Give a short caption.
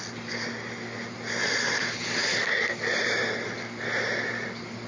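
Several hissy breaths close to the microphone, with a few faint clicks.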